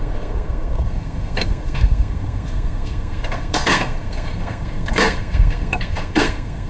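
Ceramic rice bowls and plates set down on a table one after another: a few sharp clinks spaced about a second apart, the loudest in the second half.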